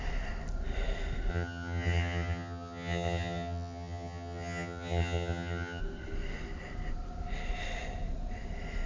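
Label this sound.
breathing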